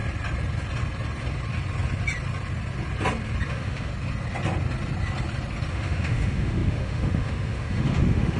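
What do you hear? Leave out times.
Engine of a small tracked crawler carrier running steadily as it drives up steel grating ramps onto a barge.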